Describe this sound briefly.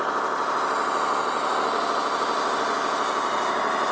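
Radio-controlled model truck running steadily with an engine-like sound.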